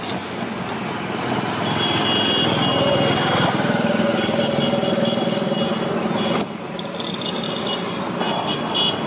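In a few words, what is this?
hacksaw blade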